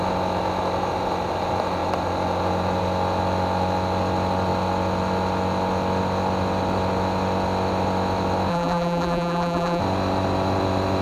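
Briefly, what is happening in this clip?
Motorcycle engine running at a steady cruising speed, its note holding an even pitch.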